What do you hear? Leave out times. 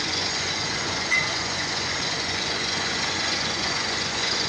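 Compressor-driven borehole drilling: a loud, steady rush of compressed air blasting rock dust out of the bore over the running machinery.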